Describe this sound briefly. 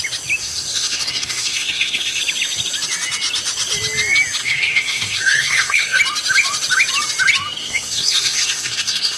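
Tropical forest ambience: many birds chirping and trilling over a steady high-pitched insect drone.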